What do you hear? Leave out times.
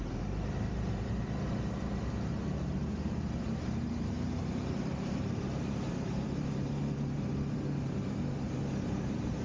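Motorcycle engine running while riding in city traffic, its pitch rising and falling with the throttle, over a steady hiss of road and wind noise picked up by a handlebar-mounted camera.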